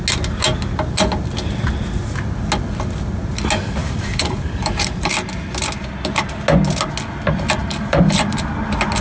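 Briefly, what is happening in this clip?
A 3/8-inch ratchet clicking in short, irregular runs as it turns the plug in a Ford F-150's rear differential cover.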